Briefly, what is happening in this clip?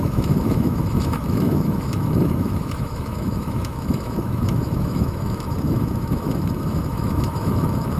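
Steady low rumble of wind buffeting and road noise on a handlebar-mounted GoPro Hero 2 as the bicycle rolls along a paved road, slowly swelling and easing.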